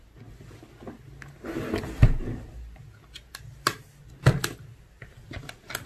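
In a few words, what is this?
slime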